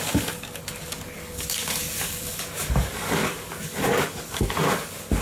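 Hands rustling and stirring loose wood-shaving bedding in a plastic hamster cage tray, with scattered crinkling and a few soft knocks.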